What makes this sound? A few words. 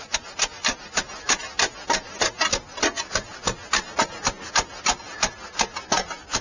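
hammer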